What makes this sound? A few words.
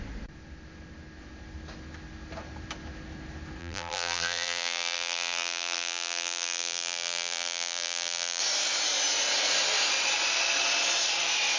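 mitre saw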